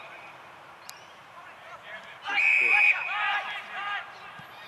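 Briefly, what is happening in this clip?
Distant shouts and calls from Australian rules footballers and onlookers across the ground, with a few short, piercing held notes rising above them.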